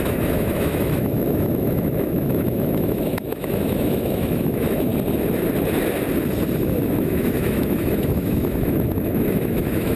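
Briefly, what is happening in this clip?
Loud, steady wind buffeting a deck-mounted camera's microphone on a sailboat heeled over in 20–30 knot winds, with water rushing along the hull.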